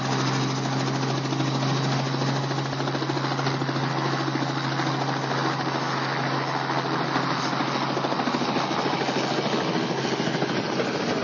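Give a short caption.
Robinson R44 helicopter running on the pad, its piston engine and two-bladed rotor spooling up to take-off power.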